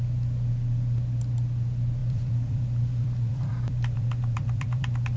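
LegalBoard USB keyboard keys tapped in a quick run, about seven clicks a second, starting about three and a half seconds in, as the newly installed keyboard is tried out. A steady low hum runs underneath throughout.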